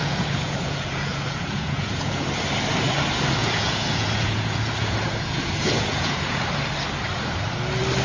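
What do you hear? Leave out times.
Small waves washing up on a sandy beach.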